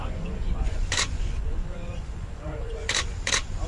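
Three sharp clicks from a glass fuel-sample jar being handled, one about a second in and two close together near three seconds, over faint distant voices.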